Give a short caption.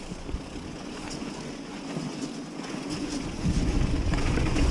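Wind buffeting the action camera's microphone during a fast mountain bike descent: a loud low rumble, with the tyres rolling over dirt and stones and short rattles and clicks from the bike.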